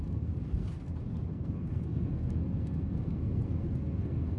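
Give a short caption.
The two IAE V2500 turbofans of an Airbus A320-232 at takeoff power, heard inside the cabin.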